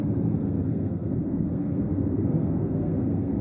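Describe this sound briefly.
Airbus A320 decelerating on a wet runway just after landing, heard from inside the cabin: a loud, steady rumble of the jet engines and the rolling wheels.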